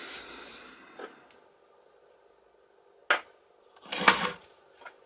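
Small metal parts of a boat cabin lock, its broken handle hub and a loose tab, handled on a workbench: a sharp click about three seconds in, then a brief clatter of knocks a second later.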